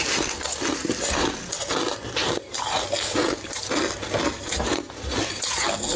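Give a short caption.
Crushed ice being bitten and chewed: a dense, continuous run of crisp crunches.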